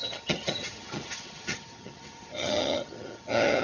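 Light clicks and rustles as a plastic full-face shield is adjusted, then two hard breaths blown out behind the visor about a second apart, testing that it does not fog.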